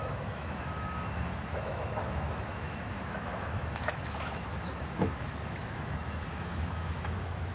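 Low steady rumble of a distant vehicle engine, with a faint high beep repeating about once a second like a reversing alarm, and a couple of short sharp clicks about three and a half and four and a half seconds in.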